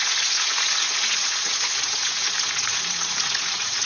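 Gram-flour-coated fish pieces frying in hot oil in a wok: steady sizzling with a fine crackle.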